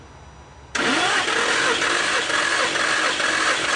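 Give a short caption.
Starter motor cranking a 2005 Infiniti G35's 3.5-litre VQ35DE V6 with its spark plugs out and fuel pump disabled, so it spins without firing, with an even pulsing rhythm.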